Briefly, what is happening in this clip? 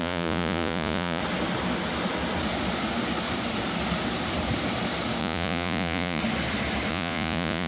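Steady rush of a shallow rocky stream flowing over stones.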